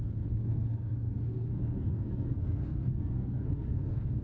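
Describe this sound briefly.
Steady deep rumble inside the cabin of a Boeing 777-300ER taking off: its GE90 engines at takeoff power and the roll down the runway, carrying on into the climb, with a faint steady whine above it.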